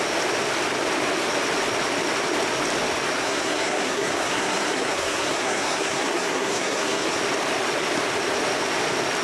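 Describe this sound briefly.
Steady rushing noise like running water.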